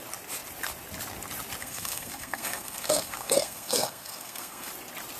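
Young pigs feeding and rooting on the ground, with a steady patter of small crunching, snuffling noises and three short, sharp pig calls one after another about three to four seconds in.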